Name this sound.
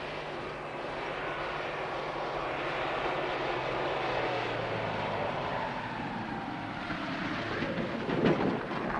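car engine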